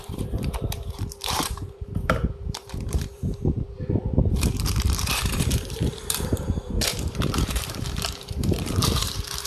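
Rustling and crinkling of toy packaging handled up close: a cardboard Tomica box being opened and a die-cast truck pulled out in a thin plastic bag, with irregular crackles and small handling taps. A steady low hum runs underneath.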